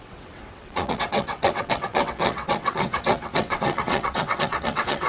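Scratch-off lottery ticket being scraped, the coating rubbed off the winning-numbers area in rapid back-and-forth strokes that start about half a second in.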